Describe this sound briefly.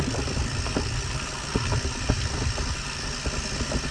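Mountain bike ridden on a trail: gusting wind rumble on the action camera's microphone with rattle and knocks from the bike and tyres over the ground.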